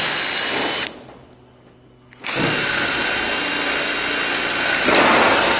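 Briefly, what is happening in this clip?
Cordless drill boring rivet holes through the overlapping steel barge capping flashings: two steady runs of the drill.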